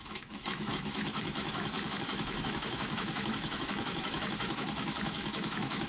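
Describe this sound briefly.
Sewing machine stitching a zipper onto a fabric strip.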